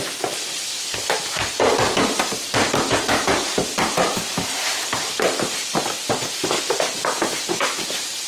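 Chicken pieces thudding and rattling inside a lidded plastic bowl as it is shaken to coat them, in a dense run starting about a second in. Beneath it runs the steady sizzle of chicken frying in shortening in a cast iron skillet.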